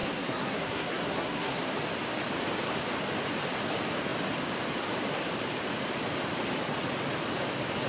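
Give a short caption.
Floodwater rushing over a low concrete dam spillway.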